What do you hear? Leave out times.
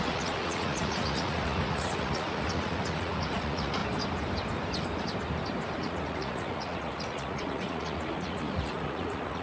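Nestling songbirds begging.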